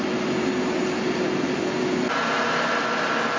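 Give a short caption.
Steady running hum of idling heavy emergency-vehicle engines.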